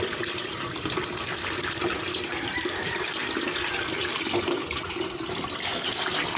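Water pouring steadily from a hand pump's spout into a half-filled metal basin, splashing.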